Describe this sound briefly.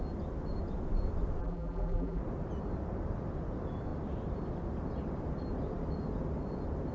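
Outdoor ambience: a steady low rumble, with a small bird giving short high chirps now and then.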